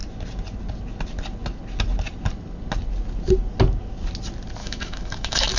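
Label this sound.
card pack wrapper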